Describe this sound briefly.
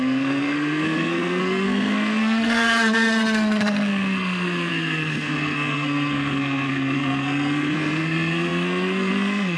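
Suzuki GSX-R sport bike's inline-four engine heard from on board while riding.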